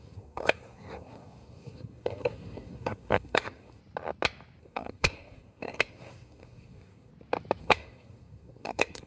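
Knife cutting potatoes into cubes on a chopping board: irregular sharp knocks of the blade striking the board, some in quick clusters of two or three.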